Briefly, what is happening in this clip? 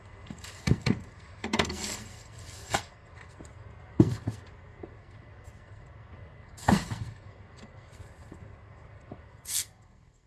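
A large plastic tub being handled and set down: irregular knocks and thumps with rustling in between.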